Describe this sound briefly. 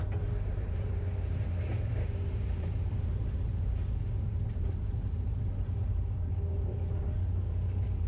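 Hitachi ZX210F-5G excavator's diesel engine running steadily at working speed, heard from inside the operator's cab, a deep hum with a steady whine over it as the hydraulics work the arm and bucket.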